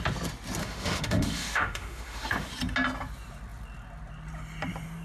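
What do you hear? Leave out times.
Irregular knocks, clunks and rubbing as the old rear shock absorber of a 2012 Honda Pilot is worked loose by hand and pulled out of its mount.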